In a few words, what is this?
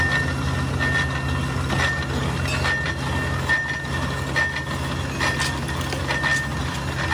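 sand mixer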